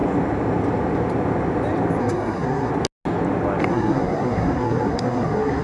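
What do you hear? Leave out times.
Aircraft cabin noise in flight: a steady, even rushing drone of engines and airflow, heard from a seat by the window.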